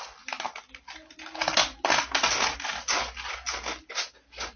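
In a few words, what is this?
paper rustling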